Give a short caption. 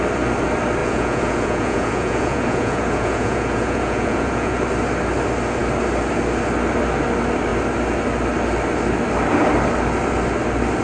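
Meitetsu 6500 series electric train running at steady speed, heard aboard motor car Mo 6461: a constant rumble of wheels on rail and running gear, with a faint steady whine.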